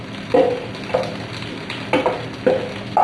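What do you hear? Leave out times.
Sliced onions sizzling in melted butter in a frying pan, with repeated knocks and scrapes as they are tipped in from a glass bowl and stirred with a wooden spoon.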